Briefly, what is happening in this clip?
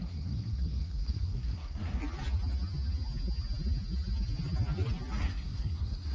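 Wind blowing across the microphone as a loud, uneven low rumble, with a faint steady high-pitched drone behind it.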